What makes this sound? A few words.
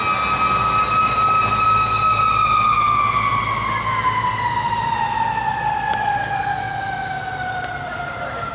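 siren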